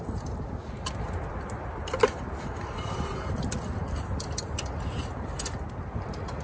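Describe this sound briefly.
Wood campfire crackling, with irregular sharp snaps and pops over a steady low rumble.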